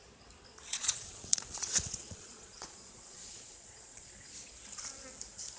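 Honey bees buzzing at an opened wooden hive box, with sharp knocks and scrapes of the wooden frames being worked loose and lifted out, loudest about one to three seconds in and again near the end.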